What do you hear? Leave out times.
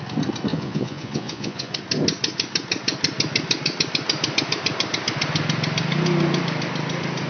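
Motorcycle engine running while riding slowly.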